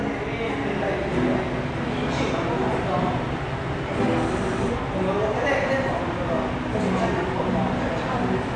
Kuo-Kuang Motor Transportation - Bus station hall
Bus station hall at night, Sony ECM-MS907, Sony Hi-MD MZ-RH1